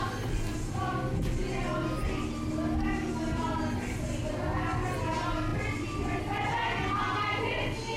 Karaoke upstairs 1
People singing karaoke in another room, while you lay downstairs.
people-in-another-room, ambiance, voices, ambience, ambient, noise, field-recording